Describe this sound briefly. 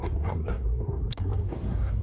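A man chewing and biting into a flour tortilla soaked in menudo broth.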